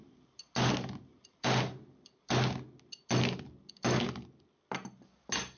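A large steel adjustable wrench hitting a Sony Ericsson Xperia Active smartphone lying on a tabletop: about eight heavy blows, a little under a second apart, each a dull thud.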